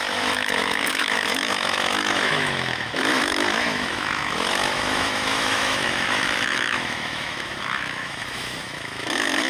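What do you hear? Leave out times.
Dirt bike engine ridden hard, its pitch rising and falling with throttle and gear changes, over wind rush on the bike-mounted camera's microphone.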